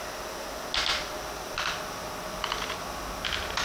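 Typing on a computer keyboard: a few separate keystrokes spaced out over several seconds, as characters are entered one at a time.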